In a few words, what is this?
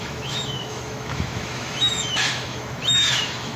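gull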